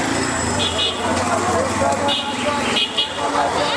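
Busy street sound: many voices chattering over traffic noise, with several short high-pitched toots.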